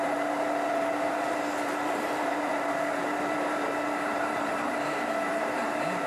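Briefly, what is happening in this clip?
Kintetsu 2430 series electric train heard from inside the car: a steady machine whine and hum that holds one pitch throughout, over a low rumble.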